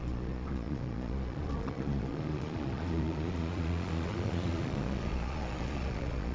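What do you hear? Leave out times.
City street traffic noise.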